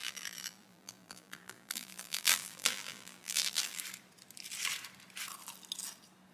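Crisp, flaky crust of a fresh-baked laminated pastry crunching as a knife cuts through it and a fork pulls it apart. It comes as irregular spells of crackling, loudest about two seconds in.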